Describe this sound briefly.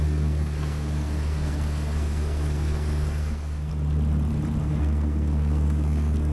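Motor of an aluminum jon boat running steadily at speed, with water rushing along the hull.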